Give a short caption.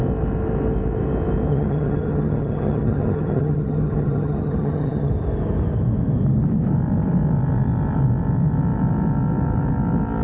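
Kawasaki Ninja 250R's parallel-twin engine with aftermarket headers and exhaust, under way on the road.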